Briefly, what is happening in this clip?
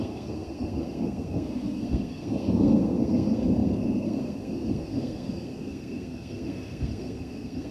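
Loud rolling thunder from a nearby lightning strike.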